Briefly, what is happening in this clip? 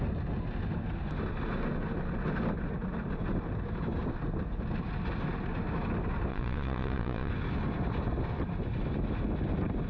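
Wind buffeting the microphone over the steady rumble of a pedal-powered suspended rail bike (the SkyRide) rolling along its overhead track.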